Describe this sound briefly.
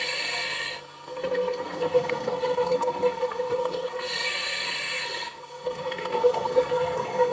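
Scuba diver breathing through a regulator underwater.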